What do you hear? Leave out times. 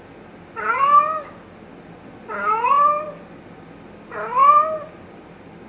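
Domestic cat meowing over and over.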